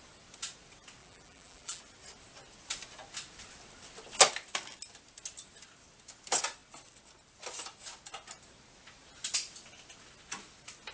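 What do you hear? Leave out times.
Irregular clicks, taps and light clatter of plastic and metal parts as screws and the drain tray are removed from a split air conditioner's indoor unit.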